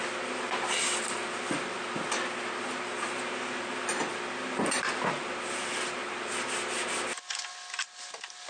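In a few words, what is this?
hammer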